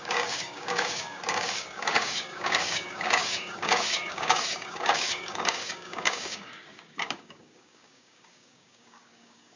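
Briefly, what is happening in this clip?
MIKUNI HL-II automatic stacking ham slicer running.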